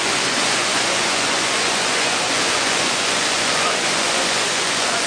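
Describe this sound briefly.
Water pouring down an artificial rock waterfall into a swimming pool, a steady loud rushing.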